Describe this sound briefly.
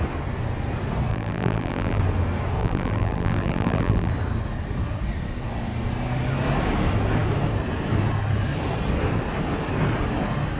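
Honda CB500X's parallel-twin engine running while riding a dirt trail, its hum rising and falling a little in pitch with the throttle, under a steady rushing noise.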